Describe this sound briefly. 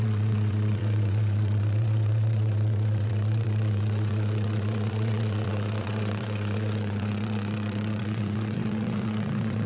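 Petrol plate compactor running, its vibrating plate giving a loud, steady, even hum as it works over a sand bed.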